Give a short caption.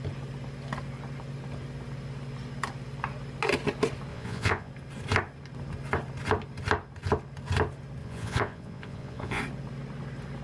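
Chef's knife slicing an onion on a wooden cutting board.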